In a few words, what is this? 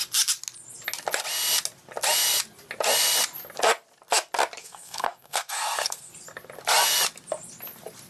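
cordless drill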